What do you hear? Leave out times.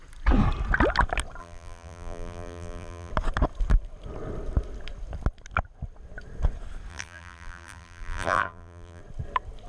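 Muffled underwater sound of water gurgling and sloshing around a submerged camera.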